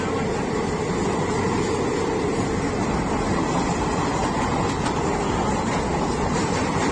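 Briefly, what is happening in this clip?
Indian Railways passenger coaches running on the rails with a steady, loud rumble of wheels on track.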